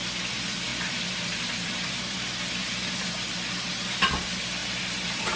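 Steady hiss over a low electrical-sounding hum, with two light clicks about three-quarters of the way through, as sauce is spooned onto a fried chicken sandwich.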